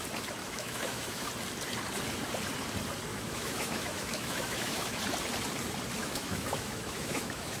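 Water lapping and washing against a rocky shoreline, a steady rush with small scattered splashes, with some wind noise on the microphone.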